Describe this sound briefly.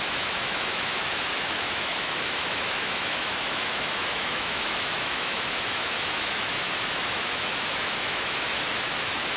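A television set's sound channel gives out loud, steady white-noise static: the BBC1 transmitter has shut down, and the receiver hisses on an empty channel.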